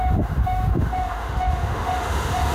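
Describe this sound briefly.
Japanese level-crossing warning bell ringing its rapid repeated dings.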